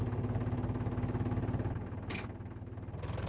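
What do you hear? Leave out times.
Farm tractor's diesel engine running steadily with a low, even hum.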